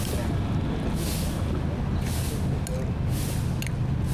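A metal spoon stirring thick chicken rice porridge in a ceramic bowl: soft scraping strokes about once a second, with a few sharp clinks of the spoon against the bowl near the end. A steady low rumble runs underneath.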